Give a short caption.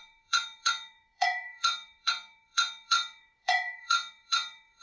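Gankogui, an Ewe iron double bell, struck with a stick playing its timeline pattern.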